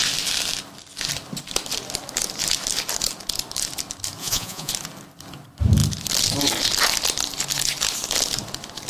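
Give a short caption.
Foil trading-card pack wrappers crinkling and being torn open by hand, in several crackling bursts.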